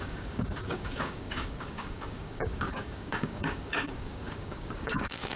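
Cardboard toy packaging being handled and pried open: a scattered series of light, sharp clicks and taps, then a denser crackling rustle near the end as the box's flap comes open.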